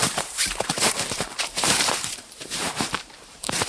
Walter-von-Selve-Straße, Hameln, Germany WALKING ON THE SNOW (In between Trees in The Small Wood) - WALKING ON THE SNOW (In between Trees in The Small Wood)
In February 2021, when it was enough of snow (after many days of snowing), it was a nice sunny winter day and I made this recording in the smaller wood in between trees close to the Weser river. The atmosphere was very calm and not so many other sounds were present at the moment. I recorded the walking through this small wood in between trees.
Zoom H3-VR Ambisonics Microphone